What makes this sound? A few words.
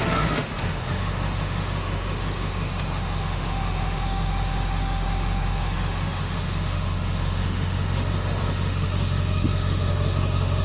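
diesel engine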